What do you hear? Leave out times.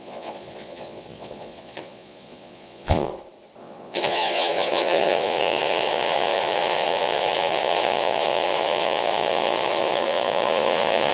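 A single thump.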